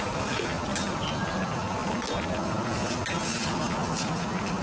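Plastic spatula stirring noodles in a stainless steel pot of boiling broth, with several sharp knocks as it strikes the side of the pot.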